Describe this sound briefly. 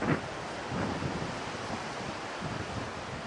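Wind blowing over the camera microphone: a steady rushing noise.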